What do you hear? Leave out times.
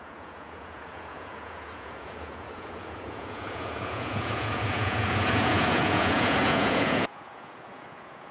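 Swiss Re 4/4 electric locomotives with their trains running along the tracks, in three spliced recordings.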